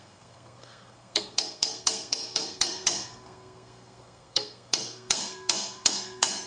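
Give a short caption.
A hammer tapping a steel nail set to drive a stuck taper pin out of the shaft of an antique Singer treadle sewing machine's wooden pitman arm.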